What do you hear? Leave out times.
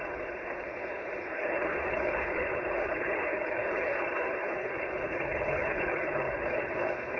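Steady static hiss from an HF ham transceiver's speaker as the receiver is tuned across the 80-meter band, cut off above the range of a voice.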